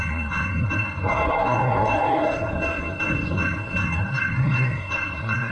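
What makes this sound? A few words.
locomotive bell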